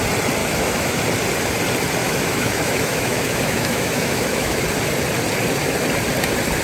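Steady, even rush of flowing water from a mountain stream.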